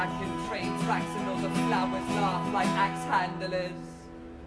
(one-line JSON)
{"title": "Rue Vian", "date": "2011-10-21 11:58:00", "description": "A Band of Buriers / Happening N°1 / part 3", "latitude": "43.29", "longitude": "5.38", "altitude": "47", "timezone": "Europe/Paris"}